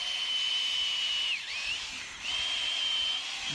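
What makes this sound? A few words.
cordless drill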